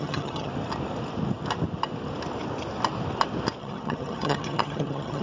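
Wind rushing over the microphone of a moving bicycle, with scattered sharp clicks at irregular moments.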